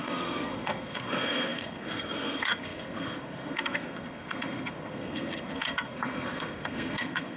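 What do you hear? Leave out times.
Spanner working a bolt on a tractor engine.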